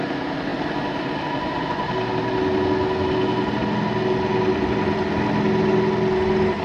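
Milling machine running steadily, its end mill taking a light cut on the end of a steel Model T driveshaft. A lower hum comes in about one and a half seconds in and stops near the end.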